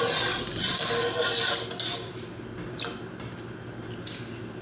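Metal slotted spoon stirring water in an aluminium pot, swishing and clinking against the pot's side for about two seconds. Then one more clink about three seconds in, over a faint steady hiss.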